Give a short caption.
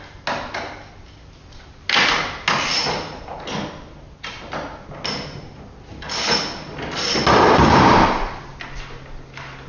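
Ratchet and socket extension working the nut off the center bolt of a plastic snowmobile ski held in a bench vise: irregular metal clicks, scrapes and clunks.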